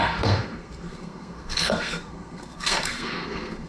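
Chef's knife cutting through ripe tomatoes on a wooden cutting board: a few soft slicing strokes, two close together near the start, one about two seconds in and a longer, scraping one about three seconds in.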